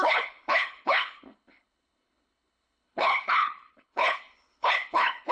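A squeaky rubber chicken toy squeezed once, giving a steady honking squawk about half a second long. A Shih Tzu–Bichon Frise puppy then barks: a few short barks right after, then a run of about six quicker barks in the second half.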